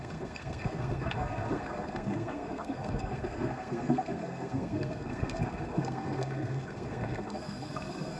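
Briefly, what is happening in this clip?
Underwater ambience heard through a submerged camera: a steady low rumble of moving water with scattered faint clicks and crackles.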